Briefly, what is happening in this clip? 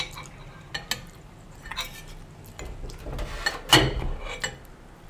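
Metal spoon clinking and scraping against a ceramic soup bowl as beef ribs are scooped out of the broth.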